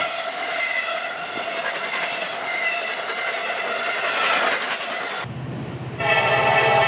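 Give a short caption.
Intermodal freight train passing close by.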